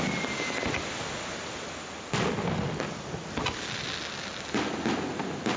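Aerial firework shells bursting with deep, rumbling booms: the loudest comes about two seconds in, with two more near the end and sharp crackles in between. A thin high whistle, dropping slightly in pitch, stops about half a second in.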